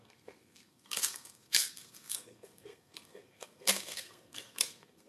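Crisp papad crunching, five sharp loud crunches in two clusters a couple of seconds apart, with quieter mouth and chewing sounds between them.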